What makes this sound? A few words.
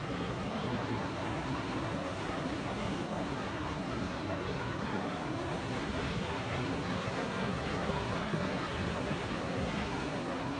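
rushing noise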